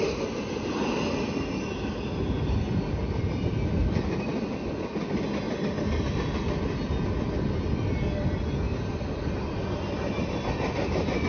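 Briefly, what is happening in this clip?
Freight train of empty double-stack well cars rolling past, with steady wheel-on-rail noise, clickety-clack over the rail joints and some thin wheel squeal.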